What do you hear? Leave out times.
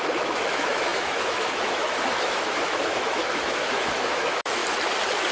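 Shallow mountain stream flowing steadily over rocks, an even rushing and babbling of water.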